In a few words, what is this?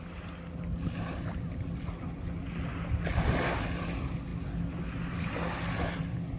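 waves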